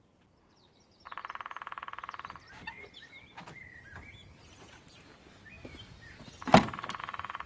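An electric doorbell buzzer sounds twice, each a rasping buzz of about a second, with a sharp knock just before the second buzz. Birds chirp briefly between the two buzzes.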